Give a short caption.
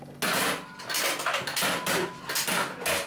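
Nerf foam-dart blasters fired at close range.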